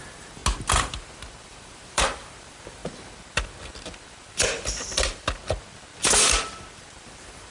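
Finish nailer firing 6-penny galvanized finish nails into wooden slats: about seven sharp shots at irregular intervals, the loudest near the end.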